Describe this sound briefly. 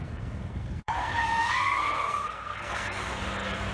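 Car tyres squealing in a long wavering screech as a car spins donuts, with its engine running underneath.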